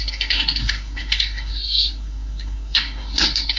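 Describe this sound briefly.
Typing on a computer keyboard: rapid key clicks in three bursts.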